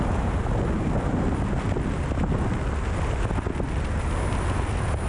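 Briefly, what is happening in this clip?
Steady wind rushing over the camera microphone while riding a Yamaha FJR1300 motorcycle at road speed, with the inline-four engine and tyre noise underneath.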